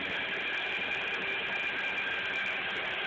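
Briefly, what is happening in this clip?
Walker riding mower running steadily while mowing, loud and unbroken, with a steady high-pitched whine over the engine.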